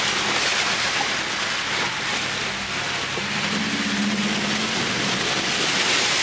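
Water rushing and splashing against a Jeep as it drives fast through a deep river crossing, heard from inside the cabin. The engine runs underneath, its note swelling briefly about halfway through.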